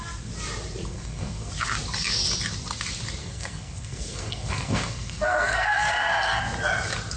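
A rooster crows once, about five seconds in, a single drawn-out call lasting about a second and a half. A few soft clicks and smacks come before it.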